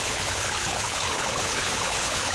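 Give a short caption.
Shallow water running along the bottom of a concrete drainage pipe: a steady trickling flow.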